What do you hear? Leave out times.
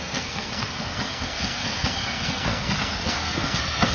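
GWR Manor class 4-6-0 steam locomotive No. 7827 Lydham Manor working a train of coaches, with steam hissing.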